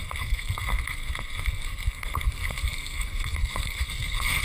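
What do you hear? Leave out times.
Mountain bike descending a rough, wet forest trail: rapid irregular knocks and rattles of the bike and its handlebar-mounted camera over roots and bumps, over a steady rush of tyre and wind noise.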